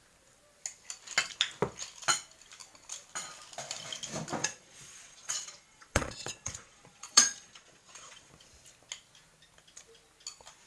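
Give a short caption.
Spoon and fork clinking and scraping against ceramic plates and a serving bowl during a meal, in irregular clusters of knocks with short quiet gaps between them.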